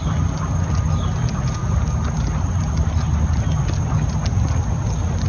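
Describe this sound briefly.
Footsteps of a man and two dogs walking on an asphalt path: light, irregular taps over a steady low rumble. A thin, steady high-pitched drone sits over it, with a few faint chirps.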